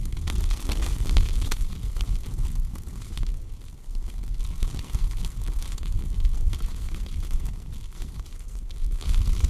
Interkultureller Garten Golgi-Park, Dresden, Deutschland - (431) Security tape rustling on a wind
Recording of a security tape rustling on a wind.
recorded with Sony D100
sound posted by Katarzyna Trzeciak